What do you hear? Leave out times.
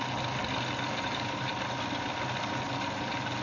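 Food processor motor running steadily at full speed, its blade whizzing cottage cheese and egg whites into a smooth batter.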